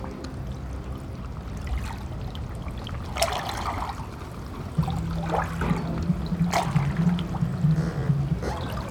Xiyu Township, Penghu County - In the fishing port
In the fishing port, Windy
Zoom H6 + Rode NT4